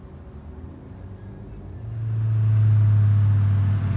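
Car engine running with road noise. It gets much louder about two seconds in, with a steady low hum, and the noise of the road builds toward the end.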